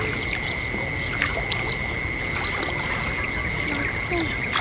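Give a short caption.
Feet wading through shallow water in a flooded rice paddy: irregular splashes and swishes through water and rice stalks, a few louder ones.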